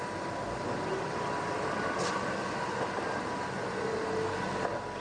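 MAN concrete mixer truck's diesel engine running as the truck drives and turns along a street: a steady engine and road noise with a faint, constant whine.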